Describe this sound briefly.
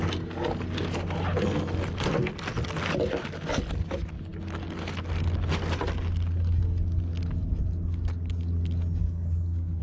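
Hands handling a model sailboat's rigging and sail next to the deck: quick clicks, taps and rustles over a steady low hum.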